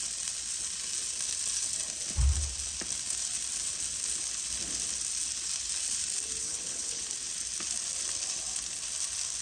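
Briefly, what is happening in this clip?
Sausages sizzling on the cast-iron grate of a charcoal-fired Char-Griller AKORN Jr kamado grill, a steady hiss.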